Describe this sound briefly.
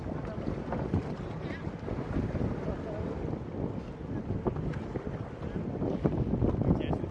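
Wind buffeting the microphone over sea water splashing and slapping around an inflatable boat as swimmers are pulled aboard, with voices calling out now and then.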